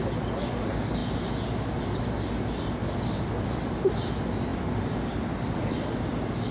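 A bird chirping again and again in short high notes over a steady low outdoor rumble. A single short sharp blip about four seconds in is the loudest sound.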